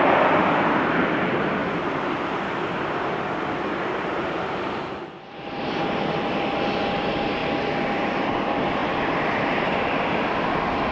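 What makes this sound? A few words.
jet airliner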